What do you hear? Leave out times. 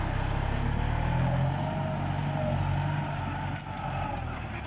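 Farm tractor engine running steadily under load while pulling a disc harrow through the soil, its pitch shifting slightly as it works.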